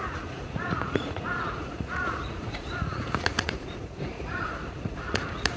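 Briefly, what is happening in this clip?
A crow cawing faintly.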